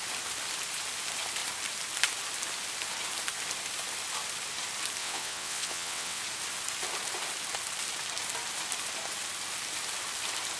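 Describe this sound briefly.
Steady rain falling, an even hiss with scattered sharper drop taps.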